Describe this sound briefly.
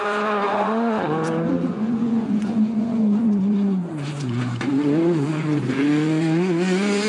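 Rally cars, among them a Mitsubishi Lancer Evolution X and a Peugeot 208, driven flat out on a stage. The engines rev hard and drop sharply at each gear change, over and over, as successive cars pass.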